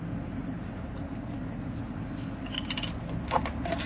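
Small plastic clicks and taps from handling a plastic water bottle and a small bottle-top humidifier head being fitted onto it, a few clicks bunched together near the end, over a steady low hum.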